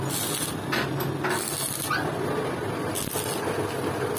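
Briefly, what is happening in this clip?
Stick (arc) welding electrode arcing on a steel valve seat in a motorcycle cylinder head: a crackling hiss that flares up in four short bursts. The weld is run around the seat to loosen it for removal.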